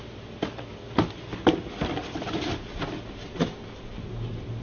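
Cardboard trading-card box being handled and set down on a wooden tabletop: a series of short, light knocks and taps, each a second or less apart.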